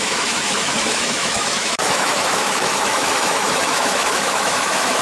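Spring water running down a narrow rock channel, a steady rushing that gets a little louder about two seconds in.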